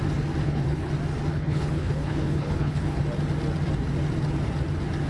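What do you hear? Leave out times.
Boeing 787-9 cabin noise while taxiing: a steady low hum from the Rolls-Royce Trent 1000 engines at idle over an even rumble.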